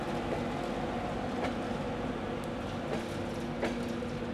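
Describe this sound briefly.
East Coast Class 91-hauled express passing alongside at speed: continuous wheel and rail rumble of the coaches, with regular clicks, often in pairs, as the wheelsets run over rail joints.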